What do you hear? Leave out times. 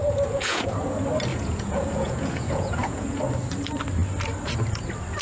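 A person slurping and chewing wide sweet potato vermicelli noodles.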